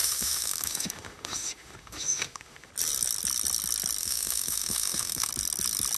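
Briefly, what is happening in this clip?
Fly reel's click-and-pawl drag ratcheting in rapid clicks while a hooked fish is played, in two runs.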